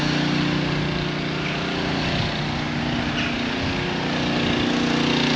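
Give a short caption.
An engine running steadily.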